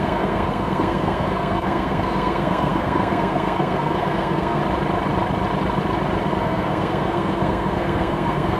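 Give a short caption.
Ship's engine and machinery giving off a steady drone at sea, constant in pitch and level.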